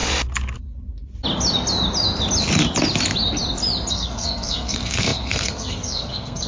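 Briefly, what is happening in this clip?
Kitchen knife cutting garlic cloves and onion-flower stalks on a plastic cutting board: irregular sharp taps as the blade comes down on the board. Small birds chirp in quick high runs in the background through most of it.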